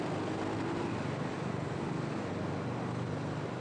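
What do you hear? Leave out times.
Road traffic.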